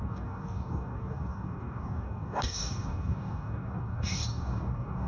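A golf driver striking a ball off the tee: one sharp crack a little over two and a half seconds in, over a steady low outdoor background.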